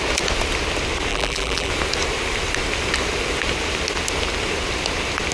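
Steady rain falling, with scattered sharp ticks of drops striking close to the microphone.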